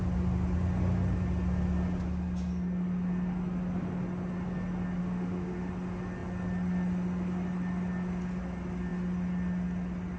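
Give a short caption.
Steady, loud drone of a car ferry's engines on the open car deck.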